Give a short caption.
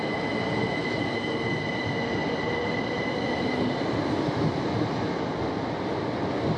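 Electrostar electric multiple-unit trains moving along the platform: a steady rumble of wheels on rail.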